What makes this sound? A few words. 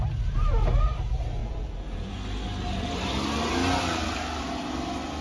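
car engine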